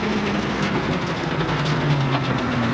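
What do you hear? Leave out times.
Heavy road vehicle's engine running steadily under way, heard from the cab, its low pitch rising and falling.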